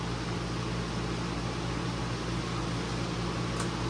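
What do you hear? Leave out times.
Steady hum with an even rushing sound, as of a fan-driven machine running.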